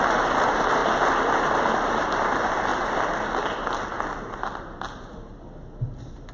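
Audience applauding, fading out about five or five seconds in.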